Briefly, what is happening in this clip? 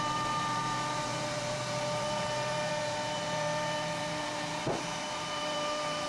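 CNC router spindle running while carving a wooden panel: a steady whine of several tones over a hiss.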